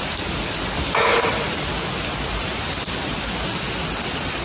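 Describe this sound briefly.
Steady rain falling on a pond and foliage.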